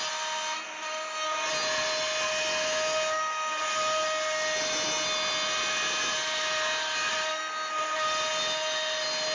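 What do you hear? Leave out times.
Makita compact router spinning on a Shapeoko XXL CNC machine as it cuts a hole in plywood, a steady whine over the noise of the bit in the wood.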